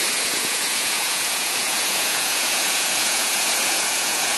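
A river in flood rushing steadily, its fast muddy water pouring around tree trunks in a constant, even rush.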